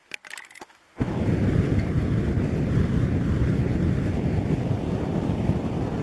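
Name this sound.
burning gas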